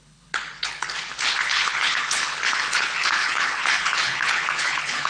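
Audience applause: after a brief near-silence, many people start clapping about half a second in and keep clapping steadily.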